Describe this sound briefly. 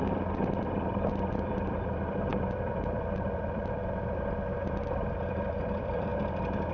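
Golf cart driving along a paved road: a steady drivetrain hum with tyre noise.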